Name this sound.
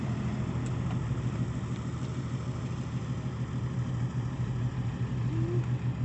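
excavator engine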